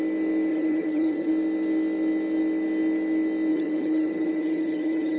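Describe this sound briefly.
An engine running steadily at a constant speed, a level hum with an unchanging pitch.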